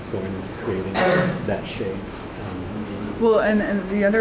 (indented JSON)
{
  "title": "W 14th Ave Pkwy, Denver, CO - Mesoamerican Section Of DAM",
  "date": "2013-02-02 11:15:00",
  "description": "This is a recording of a teacher speaking to a student regarding a project in the Denver Art Museum Mesoamerican / Precolumbian section.",
  "latitude": "39.74",
  "longitude": "-104.99",
  "altitude": "1613",
  "timezone": "America/Denver"
}